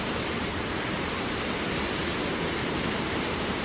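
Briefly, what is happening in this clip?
A river in full flood rushing past: a steady noise of fast, churning floodwater, heaviest in the low range.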